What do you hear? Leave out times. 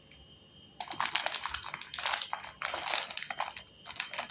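Plastic wrappers of Parle-G biscuit packs crinkling and rustling as hands handle and open them, with two long stretches of dense crackling and a few short rustles and taps before and after.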